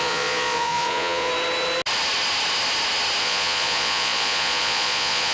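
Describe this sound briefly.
A benchtop thickness planer running, its motor pitch dipping and recovering as it takes a cut.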